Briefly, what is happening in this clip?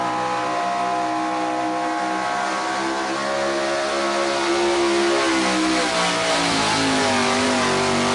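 Pickup truck engine running hard under load while pulling a weight-transfer sled, its revs climbing and sagging.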